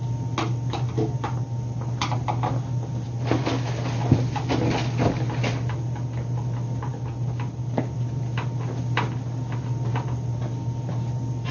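Scattered clicks, taps and rattles of small screws, nuts and hand tools being worked on a DIY 3D printer's plastic brackets and steel rods, with a denser flurry of rattling about three and a half to five and a half seconds in, over a steady low hum.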